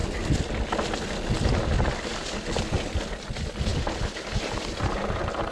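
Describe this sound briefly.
GT Sanction Expert 2018 enduro mountain bike descending a rough trail at speed: tyres on dirt and rock, with a constant clatter of chain slap and rattling parts and many sharp knocks from hits. Wind rushes over the chest-mounted camera's microphone.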